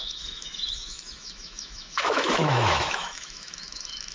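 A hooked carp thrashing and splashing at the surface of the lake, a single short rush of water about two seconds in, with small birds twittering behind.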